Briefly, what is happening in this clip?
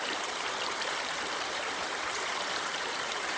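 Shallow river water pouring off a tarpaulin slide and splashing into a plastic crate, a steady, loud rush.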